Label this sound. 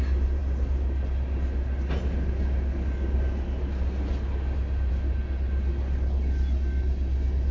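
diesel locomotive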